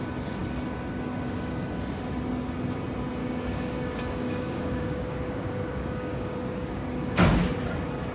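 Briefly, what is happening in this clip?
Fully automatic horizontal baler running, its hydraulic power unit giving a steady hum with a held whine.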